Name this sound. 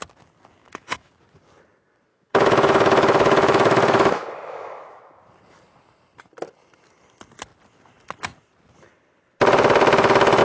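machine pistol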